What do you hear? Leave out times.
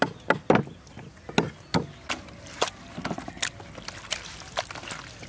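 Cleavers chopping raw beef intestine on wooden chopping blocks.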